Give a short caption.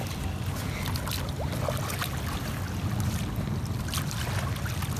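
Water lapping and the light splash of a kayak paddle dipping, over a steady low wind rumble on the microphone, with a few short light knocks.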